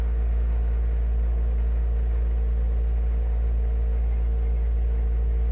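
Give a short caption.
Steady low hum.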